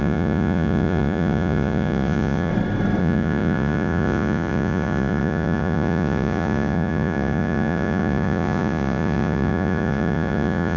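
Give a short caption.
Helicopter in steady cruise heard from inside the cabin.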